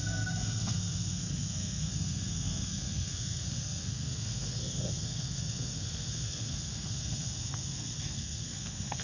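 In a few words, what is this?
rooster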